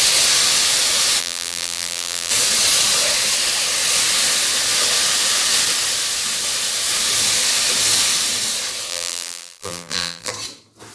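Water poured into hot ghee and fried vermicelli in a pan, hissing and sizzling steadily as it boils off, the hiss fading away near the end. In the last second or so, a spoon stirs the vermicelli against the pan in a few quick scraping strokes.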